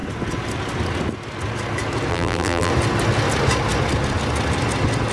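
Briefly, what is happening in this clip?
Vintage farm tractor engine running steadily, heard from the driver's seat, with a rapid ticking clatter over its low note.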